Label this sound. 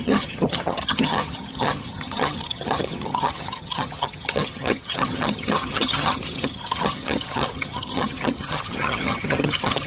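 chewing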